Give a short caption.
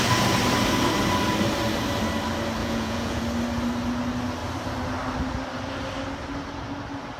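Class 230 D-train, a former London Underground D78 unit converted to diesel with Ford Duratorq 3.2-litre van engines, pulling away. Its engine drone and a steady whine fade as it draws off into the distance.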